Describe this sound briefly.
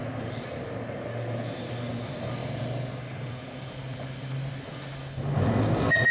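Manx Electric Railway electric trams running on the rails, with a low steady hum as a car passes.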